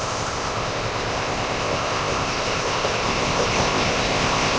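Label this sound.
freight train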